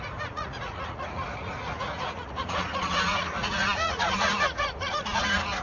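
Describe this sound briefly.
A flock of domestic geese honking and chattering as they feed, many calls overlapping.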